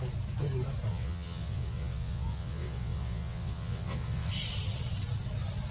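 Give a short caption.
Steady, unbroken high-pitched chorus of insects, such as crickets or cicadas, over a low steady rumble, with a few faint ticks.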